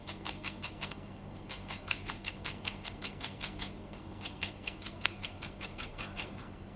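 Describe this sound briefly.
Stiff paintbrush dry-brushing a plastic miniature with a heavy load of brass paint.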